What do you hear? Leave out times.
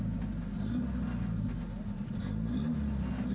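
Rock-crawling buggy's engine running under load and revving up and down as it climbs over boulders, with occasional sharp knocks.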